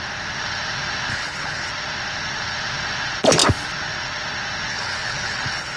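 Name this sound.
hiss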